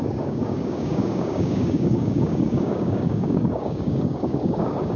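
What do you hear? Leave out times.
Loud wind buffeting the microphone over the steady wash of surf breaking on the beach.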